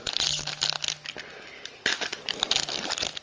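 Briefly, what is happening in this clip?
Plastic wrapper of a trading-card pack crinkling as it is handled, in two spells.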